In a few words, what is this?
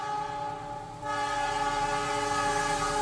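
train horn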